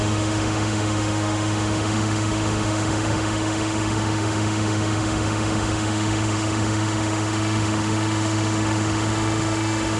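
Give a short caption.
The long-tail boat's stern-mounted inboard engine runs at a steady, even speed while the boat is under way. It is a loud, unchanging drone heard from right beside the engine.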